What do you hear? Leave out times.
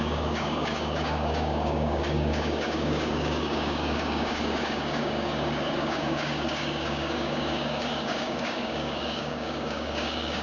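Sundarban Express, a Bangladesh Railway intercity passenger train, rolling past: a steady rumble of coaches with rapid clacking of wheels over the rail joints and a steady low hum.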